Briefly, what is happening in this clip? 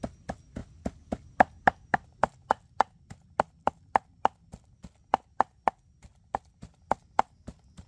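Knife chopping raw pork into mince on a wooden board.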